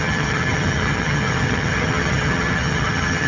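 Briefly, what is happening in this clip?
Automated key-duplicating kiosk running with a steady whirring hum, a few fixed tones held throughout, as it cuts a copy of a key.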